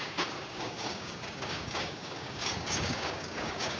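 Irregular clicks and clanks from the metal grating deck of a steel truss bridge, a few a second, over a steady background rumble.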